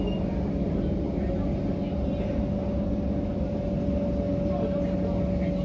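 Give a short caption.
Cabin noise inside an SMRT C151 metro train on the move: a steady rumble of wheels on rail under a low hum.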